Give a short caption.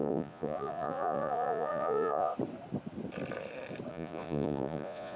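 Northern elephant seals calling.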